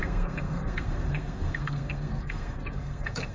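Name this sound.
turn signal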